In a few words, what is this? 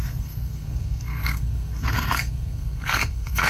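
paper towel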